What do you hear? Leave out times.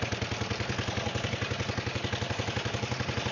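1930s Dennis Z-type lawn mower's engine running with a rapid, even beat of firing pulses as the mower is driven along under its own power.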